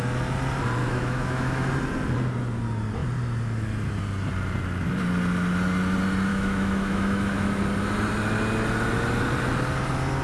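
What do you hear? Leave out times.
Yamaha MT-09 SP's three-cylinder engine through an aftermarket Akrapovič exhaust, heard from the saddle while riding a twisty road. Its pitch rises several times under acceleration and falls off as the throttle closes for the bends, over steady wind noise.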